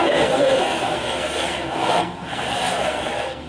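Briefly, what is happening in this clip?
A plasterer's straight edge and trowel scraping and rubbing over wet cement plaster on a wall, in uneven strokes.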